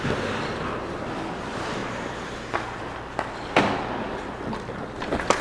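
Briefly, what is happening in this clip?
Ice hockey play near the net: skate blades scraping the ice under a steady rink hiss.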